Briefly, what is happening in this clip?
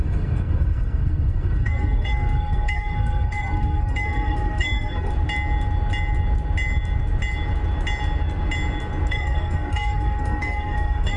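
Diesel locomotive rumbling as it moves through the yard.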